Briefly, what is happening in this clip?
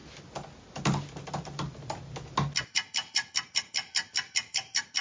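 Someone eating at a table: chewing and chopsticks knocking against dishes, with scattered small clinks.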